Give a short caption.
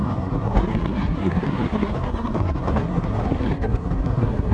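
A boat's engine running hard as the craft skims across lake ice.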